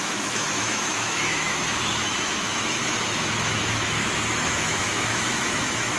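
Steady background noise: an even hiss with a faint low hum underneath, without any distinct knocks or events.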